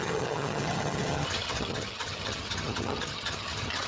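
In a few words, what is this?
train engine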